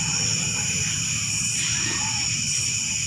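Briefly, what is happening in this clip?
Steady chorus of night insects, crickets trilling at several high pitches at once, over a faint low hum.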